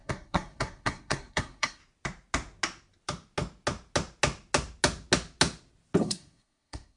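A hammer tapping a chisel into the lid seam of a LiFePO4 battery's case to pry the lid off. The strikes are rapid, about four a second, with a few short pauses.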